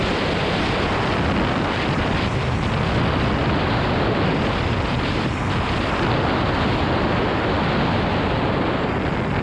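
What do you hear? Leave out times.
Wind rushing over the microphone of a motorcycle ridden at about 40 to 60 mph, with the bike's engine running underneath. The noise is loud and steady throughout.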